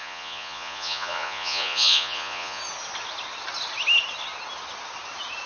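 Birds chirping: scattered short calls and quick upward sweeps over a faint steady hiss, the loudest call a little past one and a half seconds in.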